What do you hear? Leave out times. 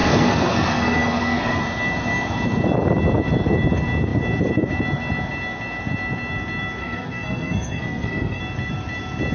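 Amtrak Hiawatha passenger train passing over a grade crossing.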